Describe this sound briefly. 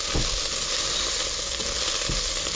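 Rice grains toasting in a hot pot, sizzling steadily, with a spatula stirring and scraping against the pan and giving short knocks.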